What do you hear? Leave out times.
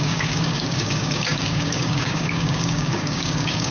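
Water running from a sink tap over soapy hands and into a ceramic washbasin as the hands are rinsed, a steady splashing flow with small drips and splashes throughout.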